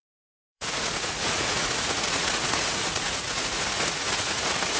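Steady hiss of TV-static noise, starting abruptly about a second in and cutting off suddenly near the end, used as a logo intro effect.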